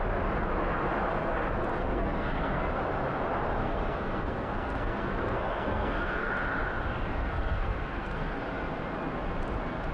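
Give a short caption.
Japan Airlines Airbus A350-900's twin Rolls-Royce Trent XWB turbofans at takeoff thrust: a steady jet roar through the takeoff roll and climb-out, with a faint whine drifting slightly lower in pitch.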